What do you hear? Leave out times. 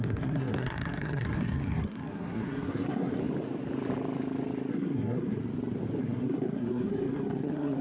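Many small motorcycle and scooter engines running close by in slow, dense traffic, rising and falling in pitch as riders ease the throttle on and off.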